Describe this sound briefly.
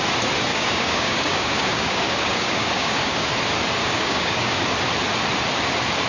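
A steady rushing noise, with a few light clinks of a metal ladle as chicken soup is scooped from an aluminium pot into a bowl.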